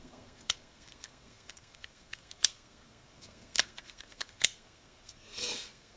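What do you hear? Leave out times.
Plastic spring clamps clacking as they are handled and set down on a hard surface: scattered sharp clicks.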